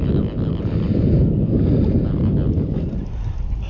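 Wind buffeting the microphone on an open boat: a steady low rush with no clear pitch.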